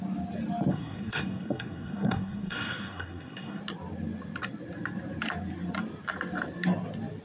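Scattered light clicks and taps of the small plastic and metal parts of a professional hair clipper being handled and fitted back together by hand, the two loudest about one and two seconds in, with a brief scrape just after.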